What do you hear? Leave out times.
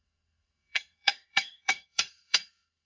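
Metal-on-metal clinks from tools and parts being worked on an old SAC vacuum pump: a single knock.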